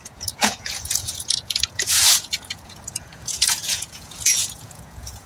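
Scattered soft clicks and brief rustles of things being handled close by, the sharpest click about half a second in.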